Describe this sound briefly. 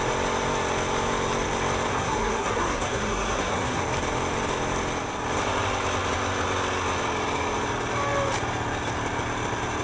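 Small motorcycle engine running at a steady pace.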